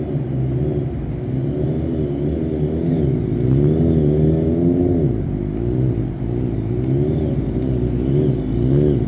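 Stunt motorcycle engine revving up and down over and over as the rider works the throttle to hold a long wheelie.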